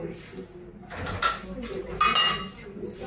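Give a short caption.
A steel fork clinking against a stainless steel pot and pot lid as a piece of penne is lifted out to check whether the pasta is done.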